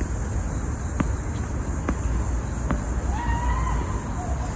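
Insects trilling in a steady, unbroken high-pitched drone, with two faint knocks about a second apart midway.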